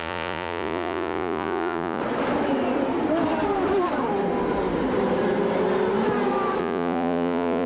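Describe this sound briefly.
Onboard sound of a CART Indy car's turbocharged V8 held at high revs on a straight.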